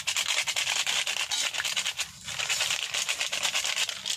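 Food sizzling and crackling in a hot cooking pan, a dense run of small pops over a steady hiss, with a low hum underneath; it cuts off sharply near the end.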